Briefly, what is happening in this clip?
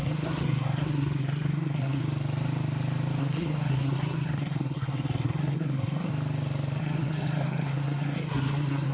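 Motorcycle engine running steadily at a constant low pitch, heard from on the bike as it is ridden over a rough dirt track.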